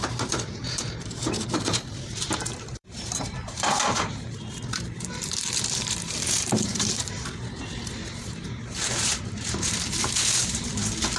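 Butter paper crinkling and tearing as it is peeled off a freshly baked loaf cake, with a short run of sharp knocks about a third of the way in.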